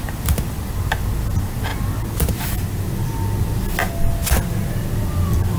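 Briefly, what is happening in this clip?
Computer keyboard keys being typed, about eight sharp clicks at irregular intervals with pauses between them, over a low steady hum.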